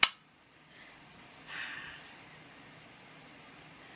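A single sharp click just after the start, then a soft breath out about two seconds in, over a faint steady room hum.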